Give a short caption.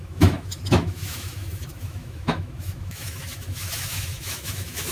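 Kitchen handling sounds.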